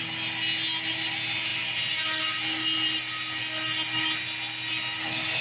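Small rotary tool running steadily at low speed with an aluminium oxide sanding band on its drum, whirring as the band rubs against an opal held in the fingers.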